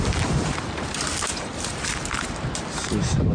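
Footsteps of a person walking in sandals: a run of irregular light steps and scuffs.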